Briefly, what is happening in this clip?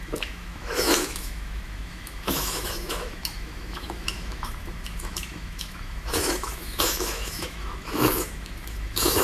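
Close-miked eating sounds of a person biting and chewing braised octopus: irregular short bursts of mouth noise, some coming in quick runs, with pauses between.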